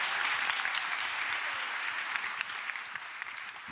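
Audience applauding, the clapping slowly tapering off.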